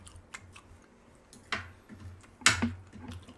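Eating utensils clacking against dishes or the grill: three sharp clacks about a second apart, each louder than the last, over a faint low hum.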